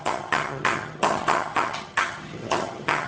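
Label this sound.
chalk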